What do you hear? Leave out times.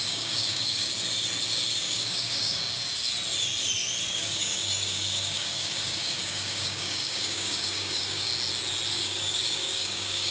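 Electric angle grinder with a wire cup brush scouring a blasted steel deck to strip rust, running steadily with a high whine that sags in pitch a few times as it is pressed into the steel.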